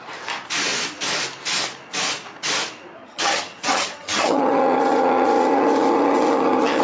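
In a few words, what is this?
spray gun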